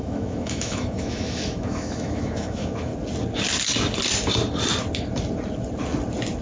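A serrated knife sawing through a sugar-glazed poppy seed cake: faint at first, then a short run of crisp rasping strokes about three and a half seconds in as the blade cuts through the set glaze.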